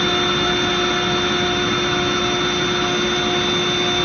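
Bestway air mattress's electric air pump running steadily with an even whine, blowing air into the mattress, which is nearly fully inflated.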